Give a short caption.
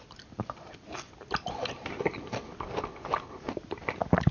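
Close-miked biting and chewing of dragon fruit: an irregular, steady run of small mouth clicks and smacks.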